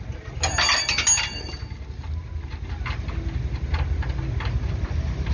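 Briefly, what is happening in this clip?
Metal clinking and knocking of tools and bolts while a diesel engine's mounting is bolted down.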